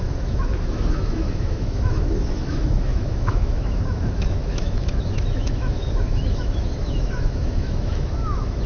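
Birds chirping and calling in short, scattered notes over a steady low rumble, with a few sharp clicks.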